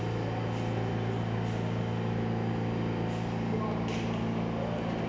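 A subway train standing in the station with its doors open, its equipment giving off a steady low hum made of several tones. There is a short hiss about four seconds in.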